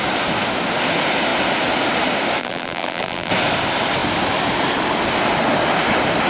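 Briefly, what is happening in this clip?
Storm surf breaking and washing, a steady rushing noise of whitewater.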